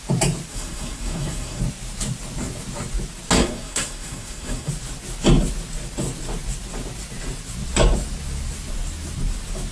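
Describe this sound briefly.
Hands working a towel bar's wall-mount hardware.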